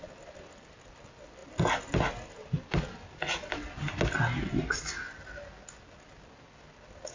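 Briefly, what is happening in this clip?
Computer mouse clicking: a handful of sharp clicks at irregular intervals.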